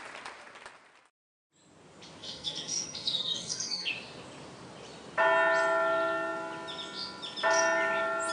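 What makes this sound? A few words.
church bell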